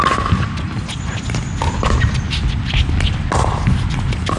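Pickleball rally: paddles striking the hollow plastic ball, a sharp pock every one to two seconds, the loudest just after the start.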